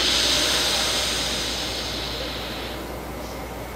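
A long breath through one nostril during alternate-nostril pranayama breathing: an airy hiss that starts suddenly and fades slowly over about three seconds.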